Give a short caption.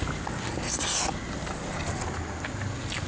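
A person eating by hand, tearing naan and chewing.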